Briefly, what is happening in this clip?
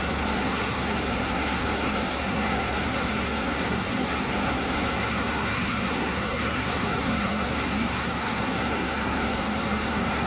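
Vertical band sawmill running with a steady mechanical hum while sawing a log.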